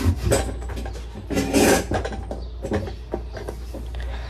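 Small metal and plastic parts from a cordless drill being dropped into a bucket: a few light knocks, then a short clatter about two seconds in.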